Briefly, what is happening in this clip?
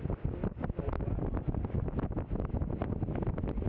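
Rushing whitewater of a river rapid, with wind buffeting the microphone in irregular gusts.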